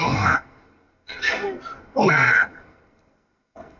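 A man breathing hard through a set of EZ-bar lying triceps extensions (skull crushers): a sharp exhale at the start, a softer breath about one and a half seconds in, and a louder exhale with voice in it, falling in pitch, a little past two seconds in.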